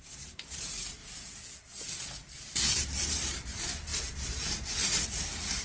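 Short-nap paint roller rolling gritty quartz primer onto a board: a noisy rubbing sound, faint at first and louder from about two and a half seconds in, swelling and fading with the roller strokes.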